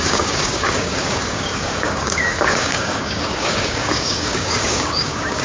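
Oars working a small inflatable boat on a lake: water noise with a few sharp, irregular knocks from the oars, and a few short high chirps.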